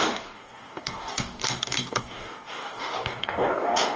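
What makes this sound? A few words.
rifle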